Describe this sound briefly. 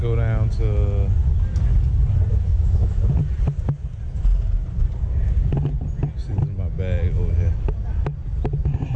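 Low steady rumble while riding a long airport escalator, with voices talking indistinctly at intervals over it.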